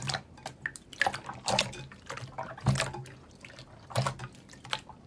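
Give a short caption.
Wet slime squished and pressed by hands, making wet squelches and popping clicks.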